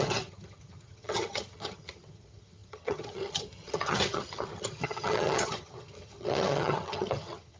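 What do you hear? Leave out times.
A car battery being turned and shifted on a wooden workbench while cables with metal ring terminals are handled: a series of knocks, scrapes and rattles with quiet gaps between them.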